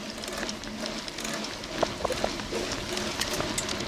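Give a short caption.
Bicycle rolling along a tarmac path: steady tyre and wind noise with frequent small rattles and clicks.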